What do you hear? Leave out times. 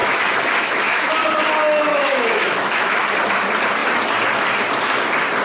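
Audience applauding steadily and densely.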